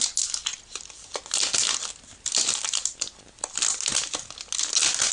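Clear plastic packaging sleeve crinkling in several short bouts as it is pulled off a clear stamp and cutting-die set.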